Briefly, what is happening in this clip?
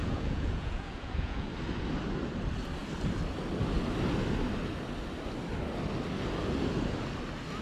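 Sea waves washing onto a sandy beach, with wind buffeting the microphone in low rumbles.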